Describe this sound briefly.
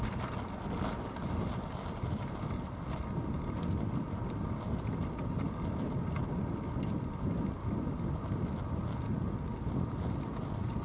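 Wind noise and road rumble picked up by a handlebar-mounted GoPro Hero 2 on a moving bicycle, with many small rattling clicks from the road coming through the handlebars.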